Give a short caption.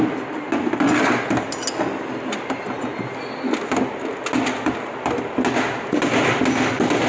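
Irregular metal clicks and knocks of a ring spanner working a fitting on a Bosch CP3 diesel high-pressure pump, as the pump's cast body is handled and set down on a steel bench.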